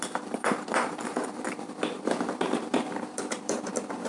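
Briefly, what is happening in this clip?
Irregular small clicks, taps and scrapes of hands working a wire into the brass screw terminal of a plastic two-way switch.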